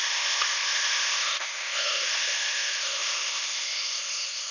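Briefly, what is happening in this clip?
Power tools working a plywood box.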